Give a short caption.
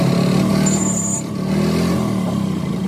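Auto-rickshaw's small engine running as it rides through traffic, heard from inside the open cabin, its pitch rising and falling a little with the throttle.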